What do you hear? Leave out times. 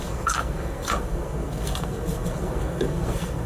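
Meat injector being filled with marinade from a mug: about five short squishy, sucking clicks as the plunger draws liquid and the needle knocks in the mug.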